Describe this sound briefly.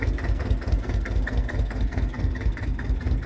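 The diesel engine of a Dl8 narrow-gauge field-railway locomotive runs steadily under way, heard from aboard as a rapid, even chugging.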